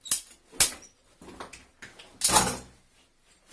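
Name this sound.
plastic pipe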